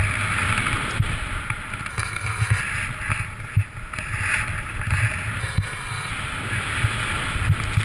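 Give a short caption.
A snowboard riding through deep powder snow: a steady rushing hiss over a low rumble.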